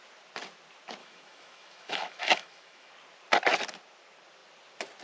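Loose rocks being moved off a detector target: a handful of short clacks and scrapes, the loudest about two and three and a half seconds in.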